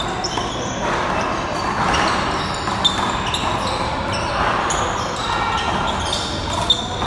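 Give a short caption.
Handball rally.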